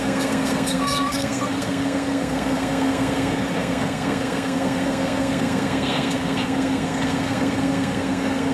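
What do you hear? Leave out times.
Case 650M WT crawler dozer's diesel engine running steadily.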